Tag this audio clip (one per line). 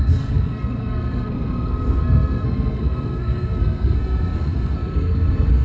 doors-opening
stop-announcements
doors-closing
passengers
Tram
field-recording
Turkish-announcements